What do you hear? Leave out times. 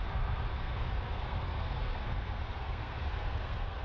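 Jet engines of a Boeing 787-9 Dreamliner rolling along the runway: a loud, steady jet rumble with a deep low end that swells a little a few times.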